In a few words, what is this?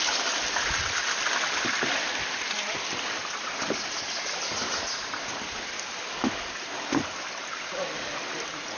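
creek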